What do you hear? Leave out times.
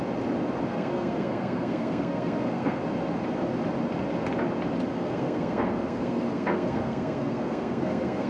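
Diesel engine of a wheeled logging machine running steadily under way, with irregular sharp clanks and rattles from the machine jolting over slash and logs.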